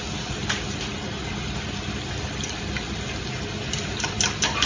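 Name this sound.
spoon in cup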